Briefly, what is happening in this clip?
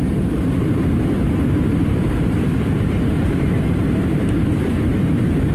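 Steady cabin noise inside a Boeing 737-700 on final approach: its CFM56-7B engines and the airflow over the wing with flaps extended, a constant low rumble with no changes.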